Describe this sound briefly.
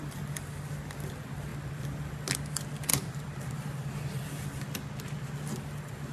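Vinyl stencil being peeled off a Plasti Dip–coated surface and crumpled in the hand.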